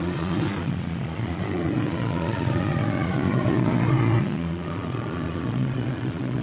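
A steady, low engine drone with slowly shifting higher tones, growing a little louder and then dropping about four seconds in.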